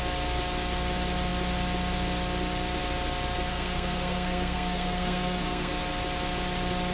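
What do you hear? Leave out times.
Steady electrical hum and hiss with no other sound: the noise floor of a silent film's transfer.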